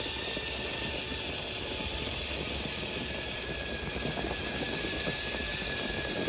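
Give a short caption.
Electric motors and gearboxes of a radio-controlled Tamiya Clodbuster monster truck whining as it drives through snow, growing louder as it approaches.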